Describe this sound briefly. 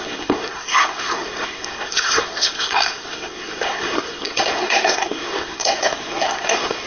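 Close-miked crunching and chewing of powdery crushed ice, in many irregular crisp bites, with a metal spoon scraping and clinking against the plastic blender jar as the ice is scooped.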